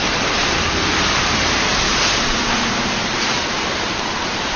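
Steady hiss of rain and wet-street noise in a city at night, with a low rumble swelling between about a half and two and a half seconds in.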